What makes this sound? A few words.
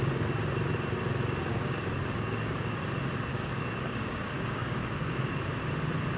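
road traffic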